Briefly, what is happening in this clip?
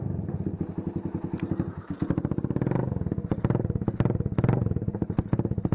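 Motorcycle engine running through an NB Bigtip aftermarket racing exhaust, revved in repeated short throttle blips.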